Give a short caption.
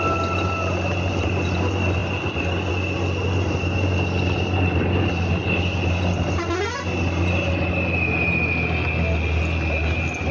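A moving bus running along the road: engine hum and road noise, with a steady high-pitched whistle over it throughout.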